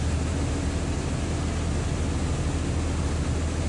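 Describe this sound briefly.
Transit bus engine and drivetrain heard from inside the passenger cabin, a steady low rumble.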